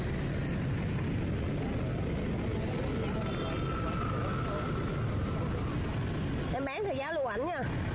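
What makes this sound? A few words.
voice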